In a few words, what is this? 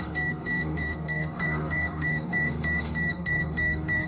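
fan controller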